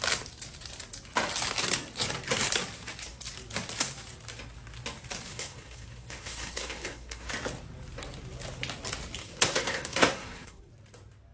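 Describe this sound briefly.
Plastic wrap crinkling and packing tape being peeled and torn off a cardboard holder of gas-stove burner parts, with a rapid run of small clicks, knocks and rattles.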